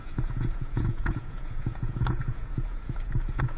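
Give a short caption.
Irregular knocks and rattles from a bicycle-mounted camera as the bike rolls over a rough, wet lane, over a steady low rumble of tyres on the road.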